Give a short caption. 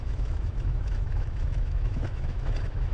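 Steady low rumble of wind buffeting the microphone while cycling, with voices murmuring faintly underneath.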